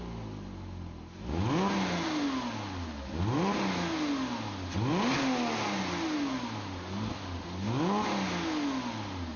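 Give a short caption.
Porsche Cayman S flat-six engine through its stock exhaust.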